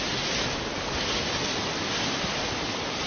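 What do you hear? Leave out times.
Recorded ocean surf mixed with wind, the installation's ocean and wind audio tracks.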